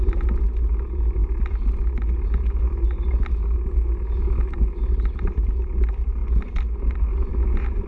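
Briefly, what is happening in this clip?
Mountain bike riding fast over a dirt forest trail, heard through an action camera: a constant heavy rumble of wind and vibration on the microphone, with frequent irregular sharp clicks and rattles from the bike over the rough ground.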